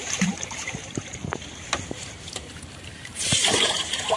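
Small water splashes and scattered light knocks, with a louder burst of splashing about three and a half seconds in.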